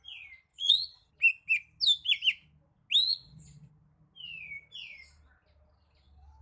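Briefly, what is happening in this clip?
Caged male green leafbird (cucak ijo mini) singing actively: phrases of quick, sharply down-slurred high whistles and chirps, repeated one after another with short pauses between them.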